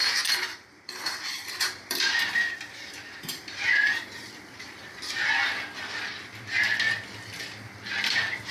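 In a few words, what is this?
spoon and pan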